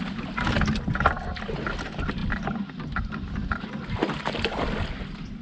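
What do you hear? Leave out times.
Hooked largemouth bass thrashing and splashing at the water's surface as it is fought to a kayak, in irregular splashy clusters over a steady low rumble.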